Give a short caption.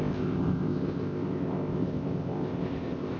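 A steady stream of motorcycles, mostly large touring and cruiser bikes, riding past with a continuous engine rumble.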